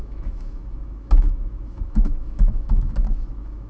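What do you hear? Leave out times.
Typing on a computer keyboard: uneven runs of keystroke clicks with short pauses between them.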